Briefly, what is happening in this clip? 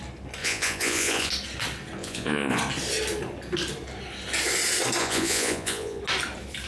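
Close-up eating sounds: wet slurping as snail meat is sucked from the shells, with chewing and many small clicks of fingers and shells on steel plates.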